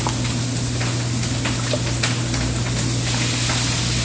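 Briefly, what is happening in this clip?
Food sizzling in a frying pan with scattered little crackles, over the steady low hum of a kitchen range-hood fan.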